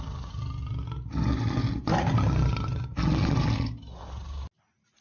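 Tiger roaring: a run of long, rough roars, loudest in the middle, that cuts off abruptly about four and a half seconds in.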